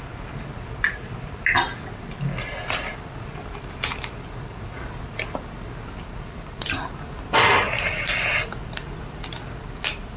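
Fresh raw vegetables being torn and snapped by hand and chewed: scattered crisp snaps and clicks, the loudest a short crunch about seven and a half seconds in.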